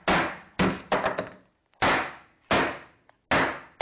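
A hammer smashing an iPod on a wooden surface: about eight sharp, unevenly spaced blows, each ringing out briefly.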